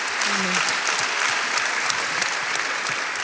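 Audience applauding steadily, a dense even patter of many hands clapping.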